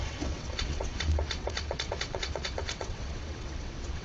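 A quick, even run of about a dozen faint light clicks, roughly five a second, starting about a second in and stopping about three seconds in.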